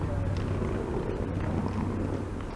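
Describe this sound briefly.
Street traffic.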